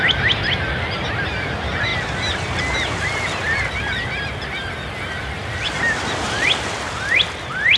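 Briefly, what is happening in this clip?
Songbirds singing.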